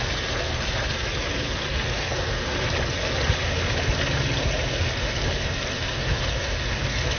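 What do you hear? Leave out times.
Steady splashing of water running into a garden koi pond, an even rushing hiss with no breaks.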